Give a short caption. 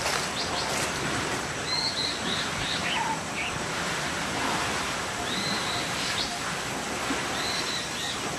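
Birds chirping on and off over a steady outdoor hiss.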